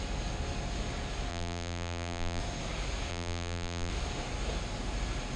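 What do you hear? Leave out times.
Pressure washer running: the steady hiss of a high-pressure water jet spraying the back of a bus, over the hum of the washer's motor and pump.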